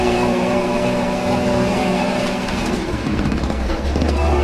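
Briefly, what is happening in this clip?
Toyota FJ40 Land Cruiser driving along a gravel trail, its engine running steadily, heard from inside the cab.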